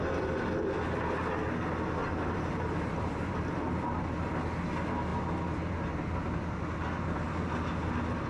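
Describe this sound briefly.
Ammann single-drum vibratory roller running with its drum vibrating, a steady deep hum.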